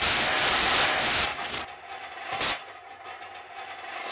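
A car driving into a plastic wheelie bin: loud crunching and scraping over its running engine, with a second crunch about two and a half seconds in, then the sound cuts off suddenly at the end.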